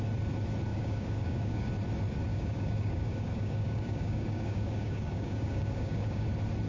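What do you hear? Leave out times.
Airliner cabin noise during the descent to land: a steady drone of engines and airflow with a strong low hum and a thin, steady whine above it.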